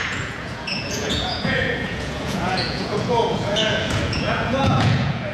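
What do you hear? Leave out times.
Basketball being dribbled on a hardwood gym floor, with sneakers squeaking in short high chirps and players calling out during play.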